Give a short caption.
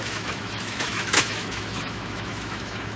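Plastic wrapping rustling and crinkling as a paddle is pulled out of it, with a few short sharp clicks and knocks.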